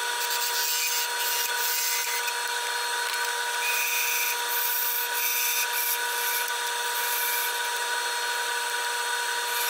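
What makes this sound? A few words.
wood lathe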